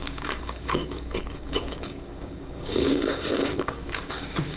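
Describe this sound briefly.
Close-miked chewing and mouth sounds of a person eating cream pasta, with scattered soft clicks and wet smacks at an irregular pace and a few louder ones.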